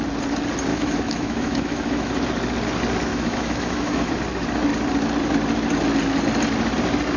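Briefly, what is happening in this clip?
Boston Whaler's engine running steadily at low speed, an even drone.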